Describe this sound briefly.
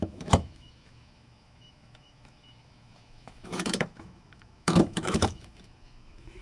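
Car being refuelled with gasoline.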